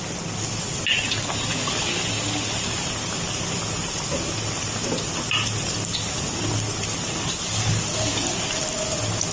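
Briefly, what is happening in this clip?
Battered banana fritters deep-frying in hot oil in a wok: a steady sizzle with a few scattered pops.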